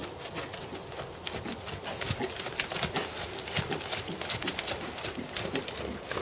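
Hoofbeats of a black Percheron/Thoroughbred gelding moving at a working gait over sand arena footing, a quick run of dull thuds that grows louder as the horse passes close.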